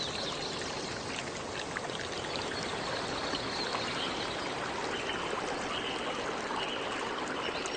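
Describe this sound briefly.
Steady rain falling, a dense even hiss of water.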